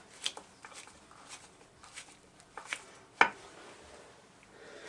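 A few light clicks and taps of a driver working Corby bolts tight through a glued knife handle, the sharpest about two-thirds of the way through.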